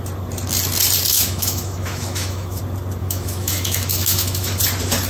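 Used acoustic guitar strings being wound by hand into a tight coil: faint, irregular metallic ticks and rustles as the wire ends knock together.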